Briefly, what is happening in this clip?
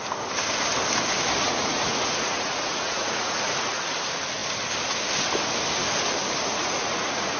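Small ocean surf breaking close by and washing up the sand, a steady rush that swells with each wave and eases off in between.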